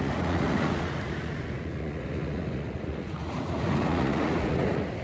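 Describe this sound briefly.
Small waves breaking and washing up a sandy beach.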